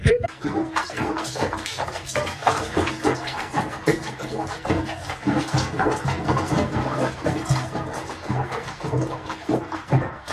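Water sloshing and splashing in a washbasin around a wet cat sitting in it, a dense run of small splashes.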